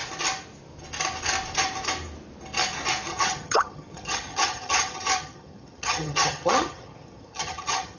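Lemon zest being grated on a handheld metal box grater: bursts of quick rasping strokes, metal scraping over the peel, several strokes a second. About three and a half seconds in there is a single short, sharp squeak, the loudest sound.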